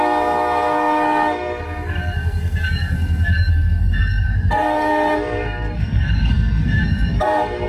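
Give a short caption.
A CSX GP40-3 diesel locomotive blows its horn for a grade crossing in the long, long, short, long pattern.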